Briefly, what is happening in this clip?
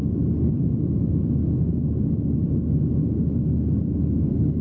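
Steady low rumble of a Boeing 737 in its climb after takeoff, heard inside the cabin: jet engines and rushing air, even and unbroken.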